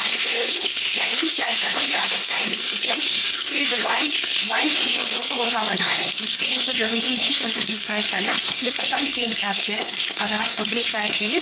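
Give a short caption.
Whole boiled eggs shallow-frying in a spoonful of hot oil in a nonstick pan: a steady, bright sizzle that starts as the eggs go in and keeps up throughout.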